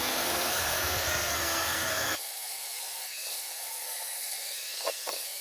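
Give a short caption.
Electric belt sander running on a raintree wood slab, sanding an inlaid bowtie key flush with the surface.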